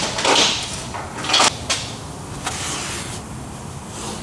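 Metal clunks and scrapes from handling rear differential parts at the open axle housing. Three sharp knocks come in the first two seconds, the loudest about one and a half seconds in, then fainter scraping.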